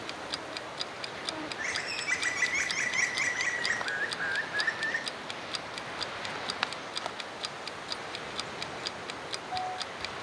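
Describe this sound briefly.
Steady ticking of a Flow Mow time-lapse panning head as it slowly turns the camera.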